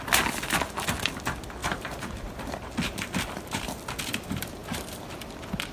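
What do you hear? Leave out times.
Paint horse's hooves hitting the gravel footing of a round pen as it circles, a quick run of crunching hoofbeats.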